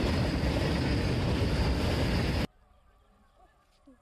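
Freight train of tank wagons rolling past close by: a loud, steady rushing rumble of wheels on rails that cuts off suddenly a little over halfway through, leaving only faint background sound.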